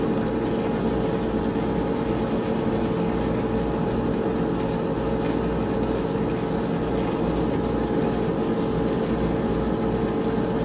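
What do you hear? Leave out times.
Steady machine hum with one constant mid-pitched tone, holding level throughout, with no distinct knocks or clicks.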